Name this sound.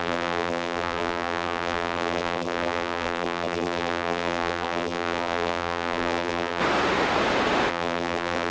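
river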